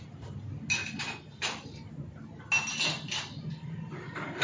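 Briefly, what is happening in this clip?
A few sharp clinks and knocks of hard objects, one ringing briefly.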